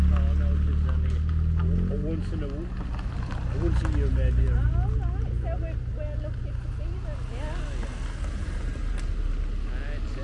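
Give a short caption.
A procession of classic cars driving slowly past one after another.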